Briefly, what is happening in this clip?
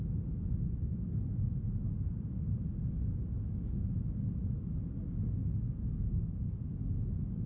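Steady low rumble of a McDonnell Douglas MD-88 airliner heard inside the cabin, the noise of its two tail-mounted Pratt & Whitney JT8D turbofans and the airflow, holding even throughout.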